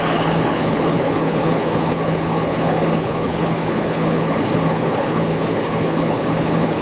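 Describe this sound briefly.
Metal lathe running, skimming the worn copper commutator of a tractor starter armature. A steady, loud machine noise with a low hum.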